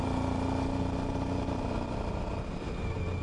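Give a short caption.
Motorcycle engine running under way with wind and road noise, its note shifting up and down several times as the speed changes.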